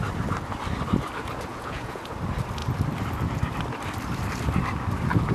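A shepherd dog panting as it walks on a leash, with footsteps on a sandy dirt track. A louder knock comes near the end.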